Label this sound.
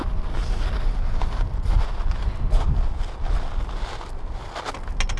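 footsteps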